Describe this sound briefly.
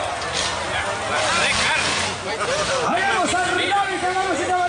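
Off-road buggy engine working under load, mixed with the voices of spectators around the course.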